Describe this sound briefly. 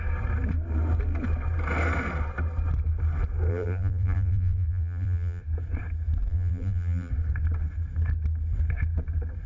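Water rushing and splashing along the hull of an Alberg 30 sailboat moving under sail, with irregular splashes from the bow wave. Under it runs a constant low rumble of wind against the camera.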